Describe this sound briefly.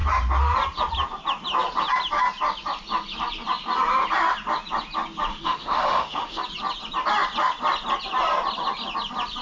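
A flock of baby chicks peeping in a continuous high chorus, with lower, rapid chicken clucking throughout.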